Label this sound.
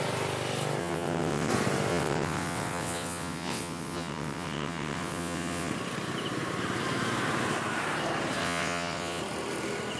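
ocean waves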